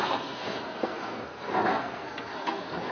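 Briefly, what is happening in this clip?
Fire hose jet spraying water onto burning debris.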